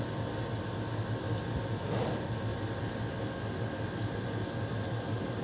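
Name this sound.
machine hum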